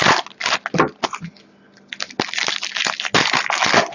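Foil wrapper of a trading-card pack being torn open and crumpled by hand: a run of sharp crackles, a short pause about one and a half seconds in, then denser crackling.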